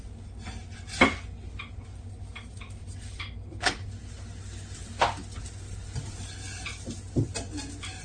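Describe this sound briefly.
Kitchen utensils knocking and clinking against pots and dishes: a few sharp, separate knocks.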